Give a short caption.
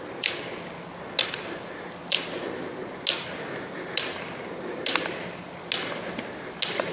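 Roller-ski poles double-poling on asphalt.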